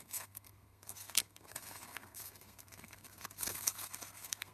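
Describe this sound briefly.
Folded origami paper rustling and crinkling faintly on and off as fingers handle and press its folds, with a few sharper ticks.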